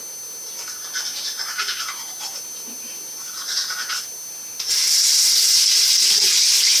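Manual toothbrush scrubbing teeth, faint and scratchy. About four seconds in, a steady hiss of running water from a tap starts and carries on.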